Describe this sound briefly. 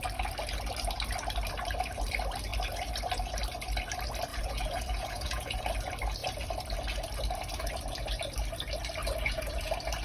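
Alpine two-tier barrel waterfall fountain running: water pours from the hand-pump-style spout and splashes steadily down into the barrel tiers, starting abruptly just after the opening.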